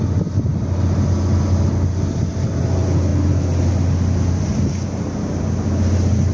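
Fishing boat's inboard engine running at a steady low drone, with wind buffeting the microphone and the sea rushing along the hull.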